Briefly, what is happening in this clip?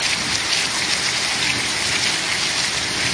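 Heavy rain falling steadily in a dense, even hiss.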